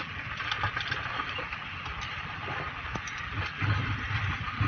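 Wheeled excavator's diesel engine running, a low rumble that grows louder about three and a half seconds in, over a steady hiss, with scattered light metallic clicks and knocks.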